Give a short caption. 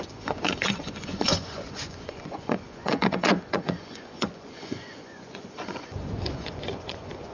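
Plastic Yakima snap-around clamps and loose mounting hardware being handled and fitted around a rifle case handle and a round roof bar: a string of sharp clicks and snaps with a few bursts of rattling clatter.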